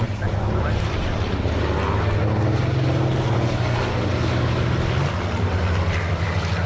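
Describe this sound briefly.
Racing trucks' heavy diesel engines running hard on the circuit, a continuous low drone that swells and shifts in pitch as trucks go by.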